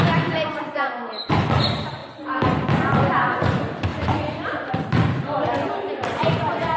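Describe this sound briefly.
Volleyballs being struck and bouncing off a sports-hall floor in many irregular sharp knocks, mixed with players' voices, ringing in a large hall.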